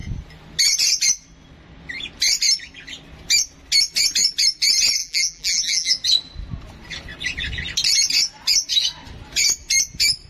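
A young lovebird squawking in rapid, short, repeated calls while it is hand-fed formula from a syringe: the begging calls of a hand-reared chick at feeding.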